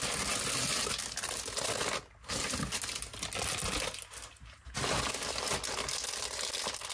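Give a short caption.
Plastic packaging crinkling and rustling as hands pull items out of poly mailer bags and clear plastic sleeves, with some tearing of the plastic.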